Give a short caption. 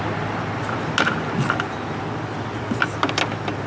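Scattered light clicks and taps of a small plastic pipe fitting being handled and turned by hand on a worktable, about seven in all, over a low steady hum.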